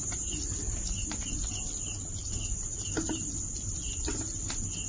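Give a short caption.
Steady, high-pitched chirring of insects.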